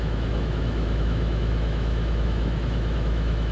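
Rigid inflatable boat under way: its engine runs steadily, mixed with the rumble of wind on the microphone and water rushing along the hull.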